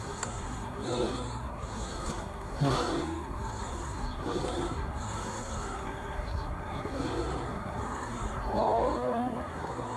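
A man breathing hard, in and out about once a second, over a steady rustle of wind on the microphone, with one sharper gasp about three seconds in and a short held vocal call near the end.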